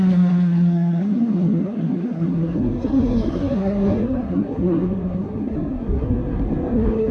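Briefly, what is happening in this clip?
Superbike racing motorcycles on track.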